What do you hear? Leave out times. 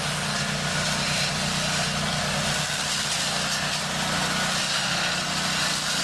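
DR Field & Brush Mower's 17 HP Kawasaki engine running steadily under load as the mower cuts through leaf litter and brush, with frequent crackling and snapping of sticks in the blade.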